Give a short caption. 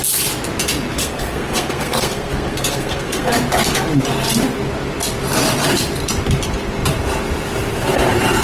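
Box cutter slicing the packing tape on a cardboard shipping box: scattered scrapes, clicks and taps of the blade and hands on the cardboard.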